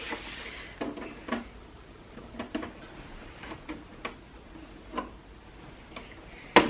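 Light, irregular plastic clicks and taps from hands handling the plastic casing and small holder compartment of a Cricut Explore Air 2 cutting machine, about one or two a second, with one sharper click near the end.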